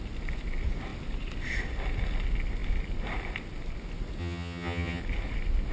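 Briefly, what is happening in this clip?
Cannondale bicycle rolling along a leaf-covered dirt trail: a steady low rumble of tyres and wind on the camera's microphone.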